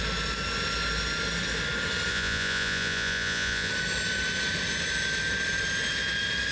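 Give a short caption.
Delfin L-29's Motorlet M-701 turbojet spooling up on engine start.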